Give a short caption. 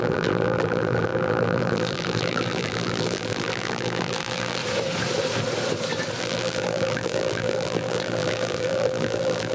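Cabbage, onion and carrot stir-frying in a wok over a high gas flame: steady sizzling over the burner's roar as the vegetables are tossed.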